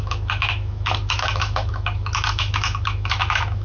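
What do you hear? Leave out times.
Typing on a Basketweave-PCB mechanical keyboard with stock Alpaca v2 linear switches, an FR4 plate and PBT keycaps.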